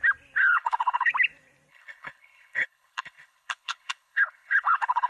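White-rumped shama singing two matching phrases. Each opens with sharp clicks and a couple of slurred whistles, then runs into a quick string of short low notes and ends in a rising flourish.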